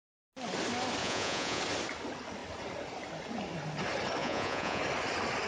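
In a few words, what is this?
ambience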